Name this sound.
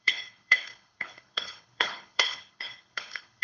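spatula on bowl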